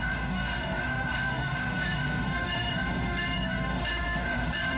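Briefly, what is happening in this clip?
Railroad crossing bell ringing steadily and evenly.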